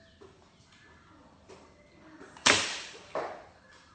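A Nerf blaster shot: one loud, sharp smack about two-thirds of the way in that dies away over about half a second, followed by a smaller knock about half a second later.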